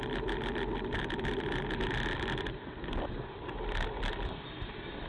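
Wind and road noise from a moving car, with rapid crackles over roughly the first three seconds before the sound goes duller.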